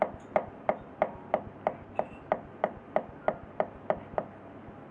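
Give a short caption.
Kitchen knife finely chopping shiso (ōba) leaves on a cutting board.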